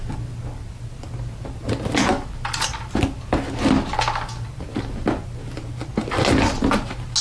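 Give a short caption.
A blade slitting packing tape on a cardboard box, with irregular scrapes, rustles and knocks as the box is handled and its flaps worked open. A faint steady low hum runs underneath.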